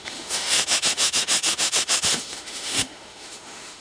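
Quick back-and-forth scrubbing, about seven strokes a second, as acrylic swarf is cleaned out of a freshly tapped M5 thread in a perspex sheet with IPA. The scrubbing stops about three seconds in with a knock.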